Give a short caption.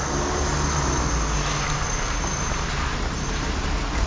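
Street traffic on a wet road.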